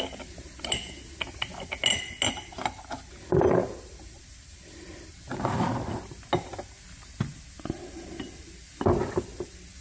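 Parts of a power steering pulley puller being handled and set down on a cardboard box: scattered clicks and light knocks, with a few brief scrapes, as the clamp halves, collar ring and forcing-screw plate are moved about.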